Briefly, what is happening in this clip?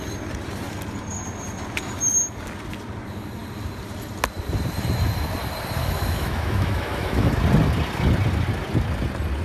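Two-car KiHa 40 diesel railcar train pulling into a station.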